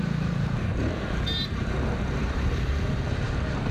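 Motorhead X-Torque 250's air-cooled 250 cc single-cylinder engine running steadily while the bike is ridden, with a low rumble. A short high beep sounds about one and a half seconds in.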